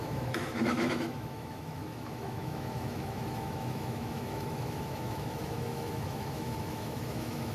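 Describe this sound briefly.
Steady mechanical hum and hiss of kitchen background noise.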